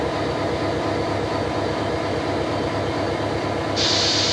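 Diesel locomotive engine running with a steady low rumble inside the cab. About four seconds in, a burst of hiss joins as the cab radio's squelch opens on an incoming call.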